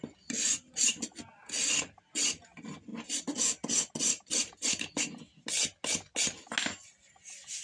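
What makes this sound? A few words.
wood scraper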